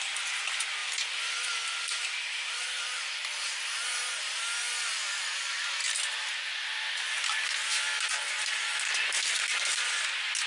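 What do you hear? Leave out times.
Tools and small hardware clinking and knocking at irregular moments as they are picked up, sorted and set down, over a steady background hiss.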